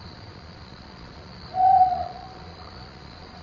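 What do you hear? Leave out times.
Night-time Mediterranean ambience: crickets trill steadily on one high note.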